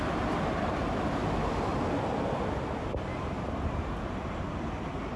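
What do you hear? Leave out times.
Steady road traffic on a multi-lane city street, cars and trucks driving past.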